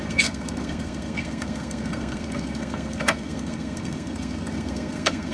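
1936 Buick straight-eight engine powering the sawmill, running steadily. Sharp metal clanks come about half a second in, around three seconds in and near the end as levers on the carriage headblock are worked.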